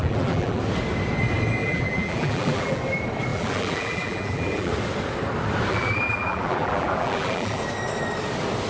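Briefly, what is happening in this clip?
Container flat wagons of a freight train rolling past close by: a steady rumble of steel wheels on the rails, with short high-pitched squeals from the wheels several times.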